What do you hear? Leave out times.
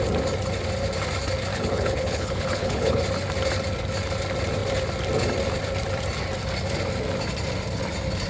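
Ditch Witch AT32 all-terrain directional drill running steadily under load as its rotating drill head bores into a boulder.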